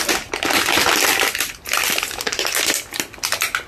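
Clear plastic bags and packaging of craft kits crinkling as they are handled and picked up, in quick irregular rustles with a couple of brief pauses.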